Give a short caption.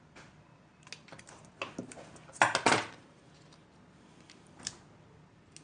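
Scissors snipping and stiff polyester insulating film crinkling as it is folded and handled: scattered clicks and short rustles.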